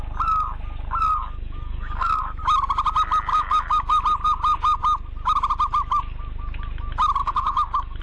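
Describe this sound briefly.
Zebra doves (perkutut) cooing.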